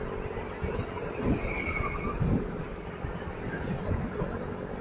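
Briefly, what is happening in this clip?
Motor traffic and road noise heard while riding along a busy multi-lane city road, a steady rush with motorbikes and cars nearby.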